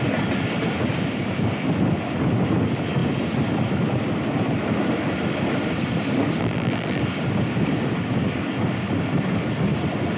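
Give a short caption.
Pakistan Railways passenger coach running at speed: a steady, loud noise of wheels on the rails, heard from the coach's open doorway.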